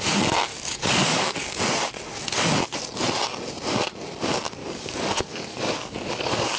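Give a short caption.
Freezer frost crunching as it is bitten and chewed.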